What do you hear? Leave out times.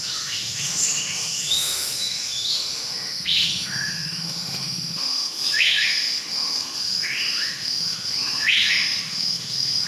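Forest ambience.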